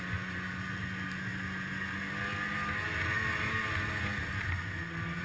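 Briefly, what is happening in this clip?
Snowmobile engine running under way, heard from on board over a steady rushing hiss, its pitch climbing and dropping several times as the throttle is opened and eased.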